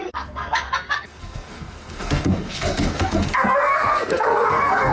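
Scuffling and rustling with knocks, then a dog whining and yelping in loud, wavering cries for the last couple of seconds.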